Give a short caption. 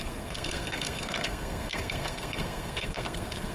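Scattered sharp clicks and light knocks.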